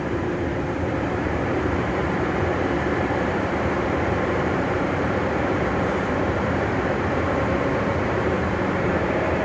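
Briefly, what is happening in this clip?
Tsurumai Line subway train running at speed through a tunnel, heard from inside the front car: a loud, steady rumble of wheels on rails, with faint steady tones in it.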